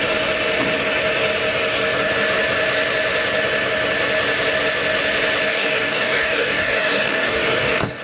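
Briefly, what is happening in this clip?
Cordless drill in its low-speed setting 1, running steadily as it spins the shaft of a 12-volt DC motor used as a generator.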